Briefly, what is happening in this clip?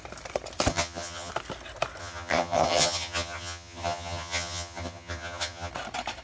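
Plastic shrink wrap being torn off a cardboard trading-card blaster box and crinkled by hand, with the box and its foil card packs handled: a steady run of crackles and small clicks.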